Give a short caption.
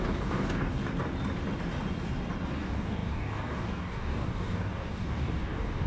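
Urban street ambience.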